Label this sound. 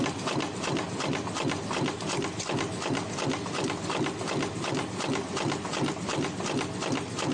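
punch press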